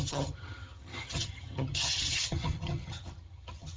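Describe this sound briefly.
Styrofoam blocks scraping and bumping against the glass and each other as they are set down in an empty aquarium.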